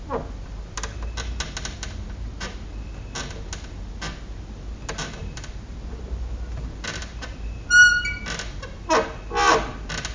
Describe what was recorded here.
cricket outside, exercising creaking with wooden doors inside